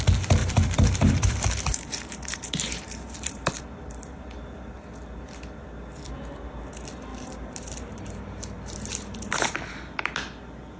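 Kitchen knife tapping rapidly on raw chicken breast against a wooden cutting board to tenderize it, about four knocks a second, stopping about one and a half seconds in. After that come quiet handling sounds, with two sharp clicks about nine and a half seconds in.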